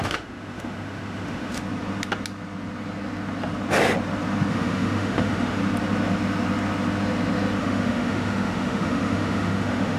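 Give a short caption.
A few sharp clicks and knocks of small metal tools and parts being handled against an air rifle's action.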